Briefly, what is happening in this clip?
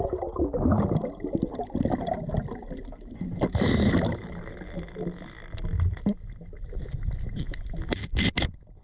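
Muffled underwater sound through a submerged camera: water movement, gurgling and bubbles, with some wavering whine-like tones.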